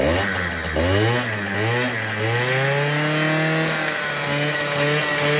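Piaggio Quartz scooter's two-stroke engine being revved hard just after starting: a few quick throttle blips, then held at high revs for about three seconds before being let back down at the end.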